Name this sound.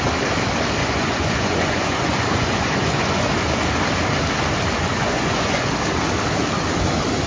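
creek water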